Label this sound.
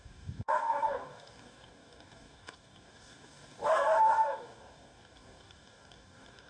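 animal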